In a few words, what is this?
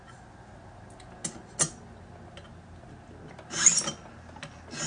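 file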